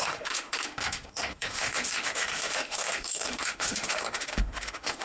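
Quick, irregular metallic clicks and taps of aluminum solar-panel mounting brackets and their bolts, washers and nuts being handled and fastened. A steady hiss takes over near the end.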